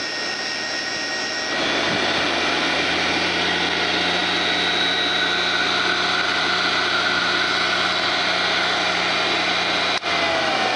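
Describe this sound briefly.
Black & Decker valve refacer's electric motors running steadily with a hum and whine.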